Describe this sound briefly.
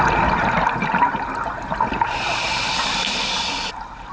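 Scuba diver breathing through a regulator underwater. Each breath in gives a short hiss, and each breath out a longer, louder rush of bubbles.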